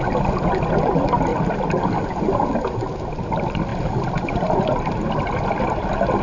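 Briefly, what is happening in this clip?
Muffled underwater water noise picked up by a GoPro Hero3 in its waterproof housing.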